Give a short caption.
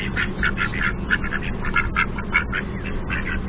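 A small flock of domestic ducks quacking and dabbling at food held out by hand, a quick run of short clicks and low calls that goes on without a break.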